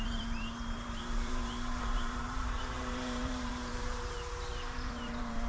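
Electric motor and propeller of a SebArt Katana S 50E aerobatic RC plane flying overhead: a steady drone whose pitch rises and falls slightly as the plane manoeuvres. Short bird chirps sound above it.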